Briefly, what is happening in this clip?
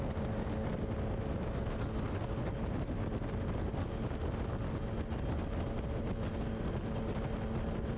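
Vehicle engine holding a steady cruising speed under heavy wind and road rush, its pitch barely changing.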